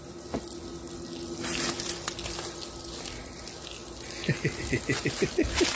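Liquid starting to siphon out through a thin hose, gurgling in quick, short pulses of about seven a second as air and fluid come through together. The gurgling begins about four and a half seconds in; before that there is only a faint steady hum.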